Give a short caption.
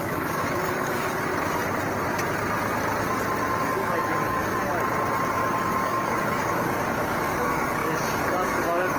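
Tractor engine running steadily, heard from the driver's seat while it pulls a hay rake across a field.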